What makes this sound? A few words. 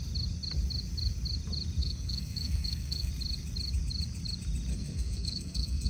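cricket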